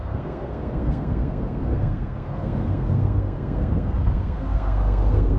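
City road traffic: a steady wash of vehicle and tyre noise, with a deep engine rumble building toward the end as a heavier vehicle draws near.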